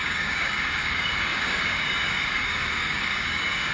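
A Grob light aircraft's piston engine and propeller droning steadily, heard from inside the cockpit, with a constant hiss over the top.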